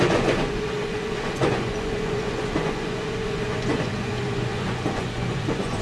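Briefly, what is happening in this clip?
Running noise heard inside a JR Central 313 series 2500-subseries electric train.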